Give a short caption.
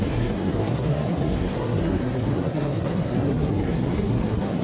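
Steady tyre and wind noise of a car driving at road speed, with several oncoming cars swishing past briefly.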